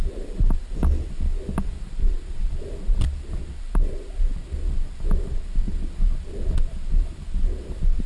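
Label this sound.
footsteps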